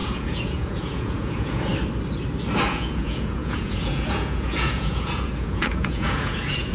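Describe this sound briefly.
Small birds chirping on and off over a steady low rumble.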